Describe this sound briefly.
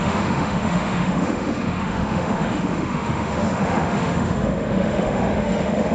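Boeing 929 Jetfoil running foilborne at speed: its gas turbines make a steady high whine over the rush of the waterjet spray.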